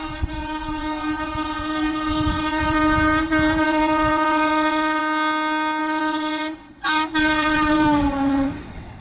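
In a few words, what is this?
train horn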